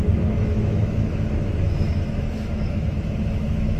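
Steady low drone of an ADL Enviro400MMC diesel double-decker bus running, heard from inside the passenger saloon.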